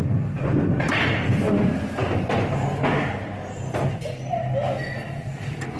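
A few sharp mechanical clicks and knocks from a stereo double cassette deck's transport keys and cassette doors being worked by hand, the clearest two about a second and a half apart, over a steady low hum.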